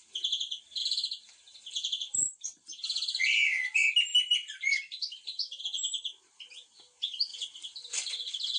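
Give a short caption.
Blackbirds and other songbirds singing together: a busy mix of warbled, gliding phrases and many short, high chirps that overlap without a break.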